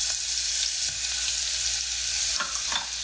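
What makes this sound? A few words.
frying garlic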